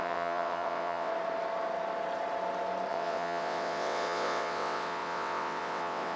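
Convoy of eight-wheeled armored vehicles driving past: a steady, loud din of engines and tyres with a held whine that drifts slightly in pitch.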